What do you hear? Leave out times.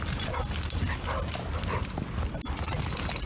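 Footsteps and dogs' paws moving along a grassy path, with swishing and small clicks.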